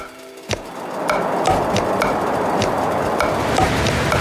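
Sparse, irregular percussive ticks, each with a brief ringing tone, from the soundtrack. A soft, airy hiss swells in underneath about a second in.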